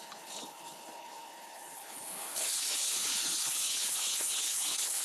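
Angle grinder with a sanding disc starts about two and a half seconds in and sands a curved hardwood handrail, a loud steady hiss of abrasive on wood. Before it starts there is only a faint steady hum with a few light taps.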